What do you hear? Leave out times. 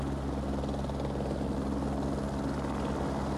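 Sheriff's patrol helicopter running close by.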